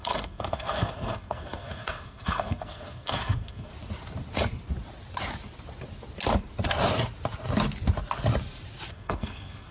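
Hands pressing, squishing and stretching a fluffy, fibrous slime: irregular sticky crackles, pops and smacking squelches every half second or so, with a few sharper pops standing out.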